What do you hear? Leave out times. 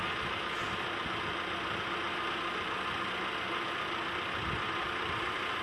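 Engine of a tracked bucket lift running steadily.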